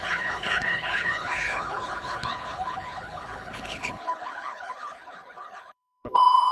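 Two young women laughing and giggling, the laughter trailing off over about six seconds. Near the end a loud, steady high beep cuts in and stops abruptly.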